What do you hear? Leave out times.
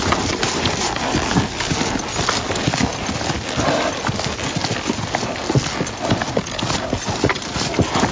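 Horses' hooves walking on dry grassland: faint, irregular thuds and clicks of hoofbeats.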